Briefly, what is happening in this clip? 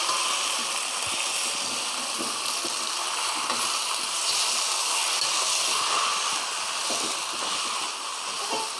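Flat rice noodles (kuey teow) sizzling in hot oil as they are stir-fried in a wok. The spatula scrapes and knocks against the pan.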